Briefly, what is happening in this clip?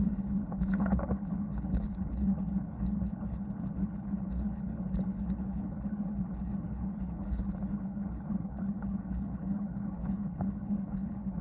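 Steady rush of wind and tyre noise picked up by a bicycle-mounted camera while riding on an asphalt highway, with three brief knocks from bumps.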